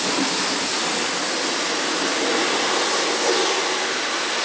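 High-pressure washer lance spraying a jet of water onto the metal entry steps of a truck cab, a loud steady hiss.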